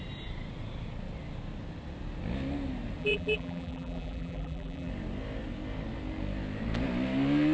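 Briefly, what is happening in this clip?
KTM RC 200's single-cylinder engine running while the motorcycle rides in traffic, with wind rushing over the microphone.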